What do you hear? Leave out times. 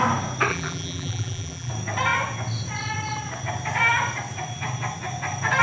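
Chickens.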